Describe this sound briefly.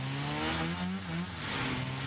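Snowmobile engine heard from the rider's seat, revving up and easing off again several times as it is ridden through snow.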